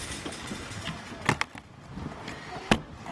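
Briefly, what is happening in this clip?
Skateboard wheels rolling.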